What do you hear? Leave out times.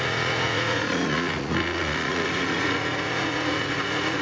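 Mud-bog truck engines revving hard through a mud pit, the pitch rising and falling.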